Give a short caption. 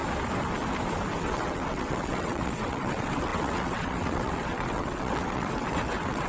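Steady rush of wind on the microphone mixed with the running noise of an Indian Railways passenger train at speed, heard from the window of its coach.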